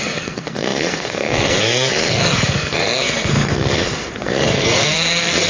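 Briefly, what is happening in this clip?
Chainsaw engine revving up and dropping back again and again.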